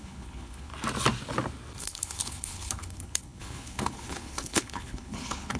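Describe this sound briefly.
Plastic packaging crinkling and rustling as hands handle pouches and fold a poly mailer, in uneven bursts with occasional sharp taps and clicks.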